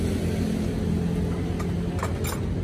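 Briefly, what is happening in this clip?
A steady low engine rumble.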